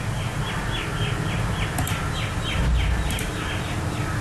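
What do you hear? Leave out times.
A bird calling in the background.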